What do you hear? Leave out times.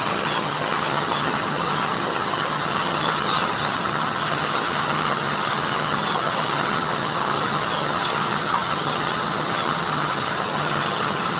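Steady, unbroken chorus of summer cicadas shrilling, with a high hissing band over a lower buzz.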